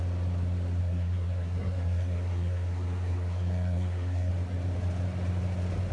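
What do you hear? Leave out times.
Yamaha 30 hp two-stroke outboard motor running at a steady cruise, heard from aboard the aluminium boat it drives, a constant low drone with the rush of water under the hull.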